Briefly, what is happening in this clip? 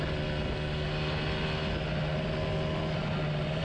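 Kawasaki Ninja motorcycle engine running steadily under way.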